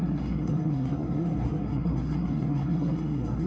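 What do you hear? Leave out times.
City bus running, heard from inside the passenger cabin: a steady drone of engine, drivetrain and road noise with a constant hum tone.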